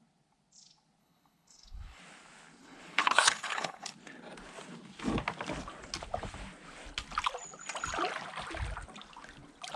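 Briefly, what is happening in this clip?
Kayak paddling: paddle blades splashing into the water stroke after stroke, with water washing along the hull.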